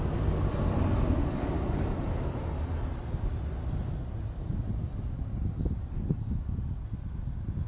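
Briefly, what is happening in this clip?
City bus passing along a wet street.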